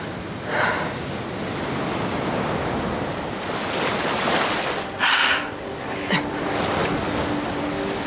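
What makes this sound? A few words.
ocean surf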